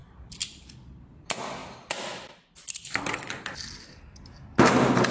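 Small metal keychain toy pistols being handled and worked: a string of short, light metallic clicks and clacks. A loud sound cuts in near the end.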